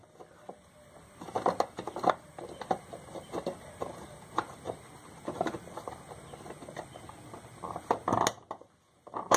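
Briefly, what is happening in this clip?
Hard plastic clicking, tapping and scraping as the small centre cap is turned and pressed onto the plastic pulsator of an Easy 12 kg twin-tub washing machine's wash tub. The clicks are irregular, with a few louder knocks now and then.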